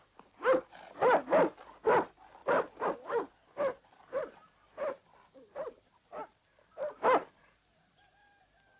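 A dog barking repeatedly, a run of short barks about two a second that stops about three-quarters of the way through.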